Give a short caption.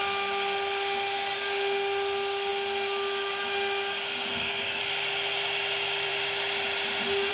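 CNC router spindle running with a steady high whine as its bit cuts grooves into a wood panel, with a continuous hiss from the cutting.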